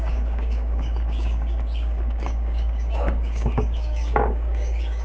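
Tarpaulin rustling and a plastic fruit crate being handled, with three short knocks in the second half, over a steady low hum.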